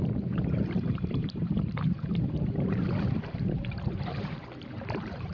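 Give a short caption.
Wind rumbling on the microphone while two paddlers stroke a tandem kayak, with scattered small splashes and drips from the paddle blades.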